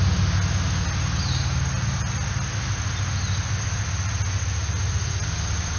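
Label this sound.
insects and traffic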